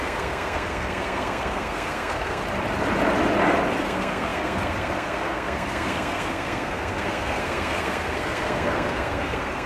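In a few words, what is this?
waves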